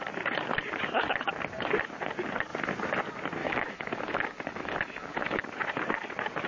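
Running footsteps of a group of runners on a paved road, a rapid, irregular patter of sharp footfalls several times a second.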